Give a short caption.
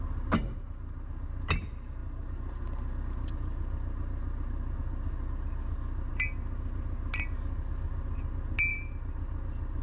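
An all-terrain vehicle (karakat) engine running steadily, with four loud sharp knocks.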